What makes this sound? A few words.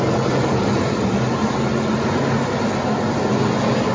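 race cars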